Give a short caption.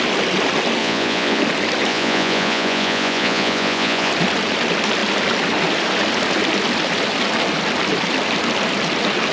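Small trout creek flowing, a steady, even rush of water.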